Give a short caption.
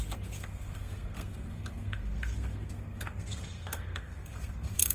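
Scattered sharp metallic clicks and taps from a ratchet and T30 Torx socket being handled and fitted onto bolts.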